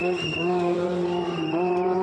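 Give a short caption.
Car engine held at high revs while its tyres squeal.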